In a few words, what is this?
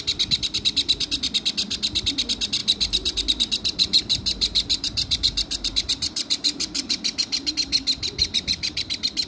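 parrot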